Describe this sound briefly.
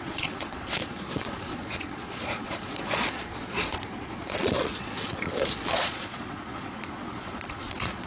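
A cobbler's hand work on a shoe: irregular clicks, taps and short scrapes of tools and hands against the shoe, with no steady rhythm.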